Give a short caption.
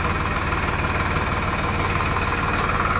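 Farmtrac 60 PowerMaxx tractor's diesel engine running steadily at low revs, with an even beat.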